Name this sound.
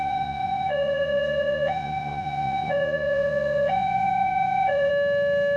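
level crossing alarm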